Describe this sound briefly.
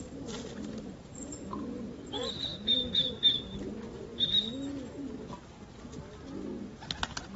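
Doves cooing softly and continuously, in short low repeated notes.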